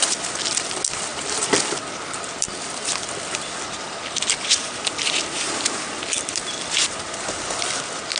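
Cattail leaves rustling and stalks snapping as green flower heads are picked by hand: irregular sharp snaps and crackles, with a longer rustle near the end.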